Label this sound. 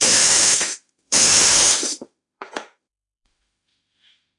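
power tool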